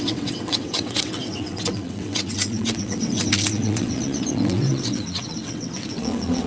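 Rustling and light clicks of fiberglass packing being handled and stuffed into a motorcycle exhaust silencer during a repack, with birds chirping in the background.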